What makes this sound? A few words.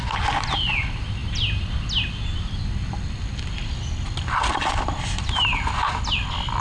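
bird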